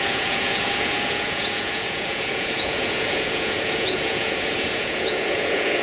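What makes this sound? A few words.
insects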